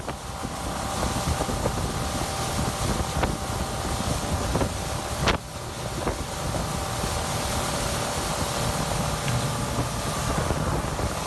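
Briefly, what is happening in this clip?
Motorboat engine running steadily at towing speed, under heavy wind noise on the microphone and the rush of the churning wake, with a few brief clicks.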